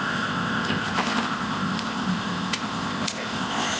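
Electric ventilation fan running steadily with a low hum. Three short, sharp clicks come in the second half.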